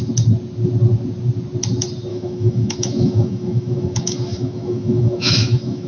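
Four pairs of faint, sharp clicks, spaced about a second apart, over a low steady hum. A short soft rustle comes near the end.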